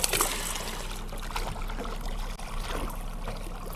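Boat motor running steadily at trolling speed, a low even hum, with water splashing and lapping at the side of the boat.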